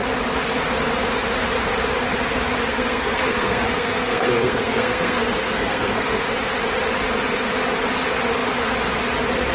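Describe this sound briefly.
Honeybees from an opened colony buzzing steadily in a dense mass as its comb is cut out.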